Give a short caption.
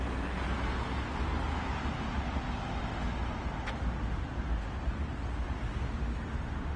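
Road traffic on a city street.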